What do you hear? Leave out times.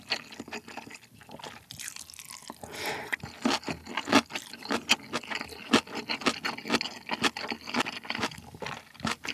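Close-miked wet eating sounds of spicy instant ramen.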